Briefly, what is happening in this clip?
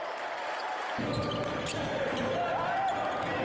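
Game sound from a basketball arena: a ball being dribbled on the court under the hubbub of the crowd and voices.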